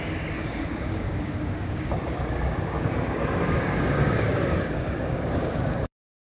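Single-decker bus driving past, its engine running and growing louder to a peak about three and a half seconds in. The sound cuts off abruptly near the end.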